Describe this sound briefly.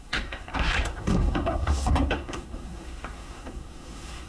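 Someone working a front door's lock from outside: a cluster of clicks, knocks and rattles.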